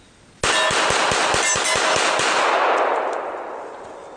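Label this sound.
pistol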